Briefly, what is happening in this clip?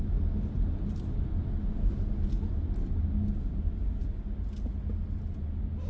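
Car cruising at speed on an expressway, heard from inside the cabin: a steady low rumble of road and engine noise.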